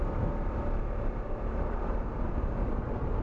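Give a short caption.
BMW F 850 GS parallel-twin motorcycle pulling away.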